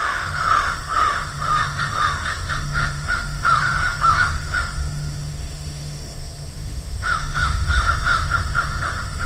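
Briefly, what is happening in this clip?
Harsh, rapid caw-like animal calls in about five bursts.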